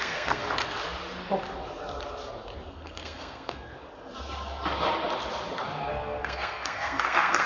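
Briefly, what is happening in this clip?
Table tennis ball clicking off the rackets and the table in rallies, in sharp, irregular strokes, over the murmur of voices in the hall.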